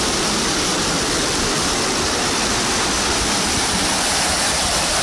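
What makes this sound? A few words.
river water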